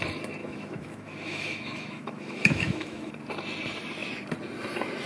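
Fork scraping and clinking against a plate while scooping up curry and rice, with a short cluster of clicks about two and a half seconds in.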